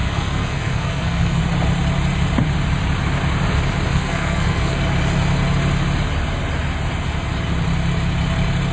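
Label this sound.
truck engine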